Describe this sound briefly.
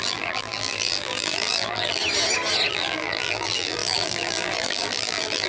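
Many caged budgerigars and finches chattering and chirping at once, a dense, continuous run of high, quick chirps and squawks.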